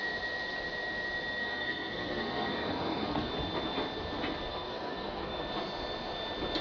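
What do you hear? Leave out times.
London Underground D Stock train standing at the platform, its equipment giving off a steady hiss and hum with a constant high whine.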